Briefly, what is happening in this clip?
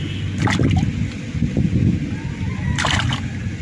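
Wet slaps and rustles of live fish being handled and shifting on grass, a few sharp ones standing out, over a steady low rumble.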